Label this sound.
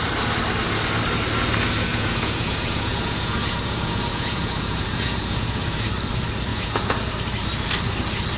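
car engine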